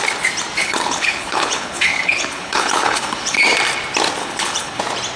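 Tennis balls struck by rackets and bouncing on a hard court during a practice rally: a string of sharp, irregular pops, the loudest about two-thirds of the way through.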